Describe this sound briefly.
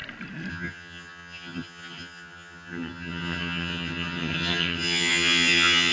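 Scuba diver breathing through a regulator underwater.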